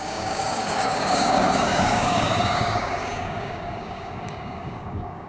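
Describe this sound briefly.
Jet turbine of a radio-controlled scale Fouga Magister (Tzukit) model whining as the model lands and rolls past along the runway.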